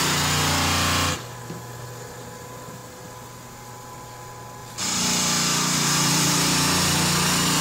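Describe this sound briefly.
Clark Easy 8 electric drum sander, its 8-inch sanding drum running loud and steady on worn plywood.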